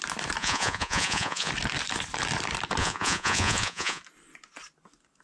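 Clear plastic bag crinkling and rustling as a diving mask is pulled out of it, stopping about three and a half seconds in, followed by a few faint clicks.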